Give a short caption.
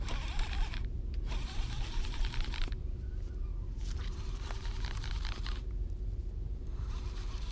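Daiwa Coastal SV TW baitcasting reel being cranked in several spells of fast, scratchy winding with short pauses between them, retrieving a hooked spotted bay bass. A steady low rumble runs underneath.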